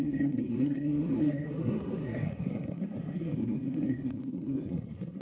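KTM 250 Adventure's single-cylinder engine pulling steadily while merging onto the highway, over a rush of wind noise. The engine note holds steady, breaks off briefly about two seconds in, returns, and eases off about four and a half seconds in.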